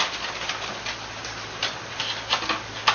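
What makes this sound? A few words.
tape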